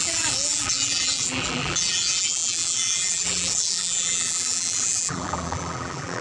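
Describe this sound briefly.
Motor-driven grinding wheel grinding the steel blade of a bolo knife, a steady harsh grind with sparks flying.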